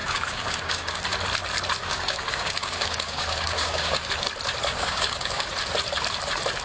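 Water splashing and spilling as a hand sloshes it out of a cut-off 2-liter-bottle drinking cup, a busy wet splashing that stops about six and a half seconds in.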